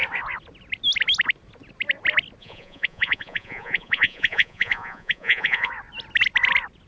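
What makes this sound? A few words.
quail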